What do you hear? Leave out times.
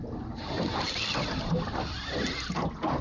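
Small boat sitting on the water: water lapping at the hull.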